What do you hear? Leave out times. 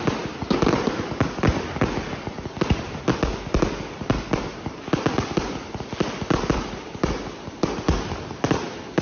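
Aerial fireworks going off.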